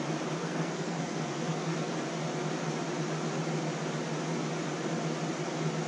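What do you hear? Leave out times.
Steady whirring rush of room cooling fans with a constant low hum, unchanging throughout, with a few faint light clicks.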